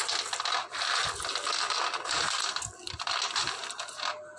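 Dry-roasted peanuts rubbed and stirred by hand in a stainless steel tray to loosen their skins. The nuts make a dense clatter and crackle against the metal, with a couple of short pauses.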